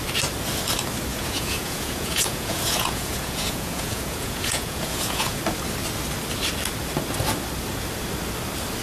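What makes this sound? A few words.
playing cards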